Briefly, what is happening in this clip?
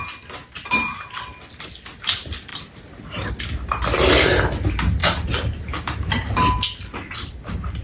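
Metal spoons clicking and scraping against ceramic bowls as two people eat soup and side dishes, with slurping and chewing mouth sounds between the clinks.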